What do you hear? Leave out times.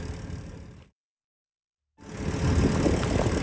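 A fishing boat's engine running, with water churning and splashing against the hull.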